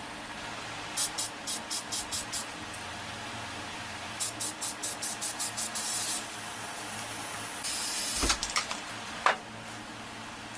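Aerosol spray paint can spitting in short, rapid taps: a run of about seven quick hisses, then after a pause another run of about eight. A longer hiss and a few clicks follow, ending in a single sharp knock about nine and a half seconds in, the loudest sound.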